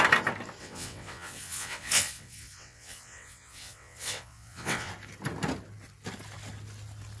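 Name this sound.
digging tool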